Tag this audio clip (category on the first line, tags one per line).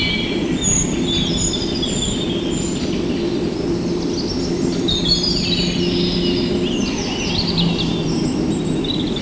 Soundscapes > Nature
alice-holt-forest
Dendrophone
modified-soundscape
sound-installation
soundscape